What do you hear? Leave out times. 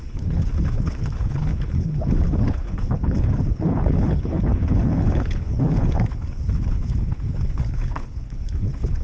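Mountain bike descending a dirt forest trail at speed: a steady rumble of wind buffeting the camera's microphone and tyres on dirt, with irregular rattles and knocks from the bike over bumps.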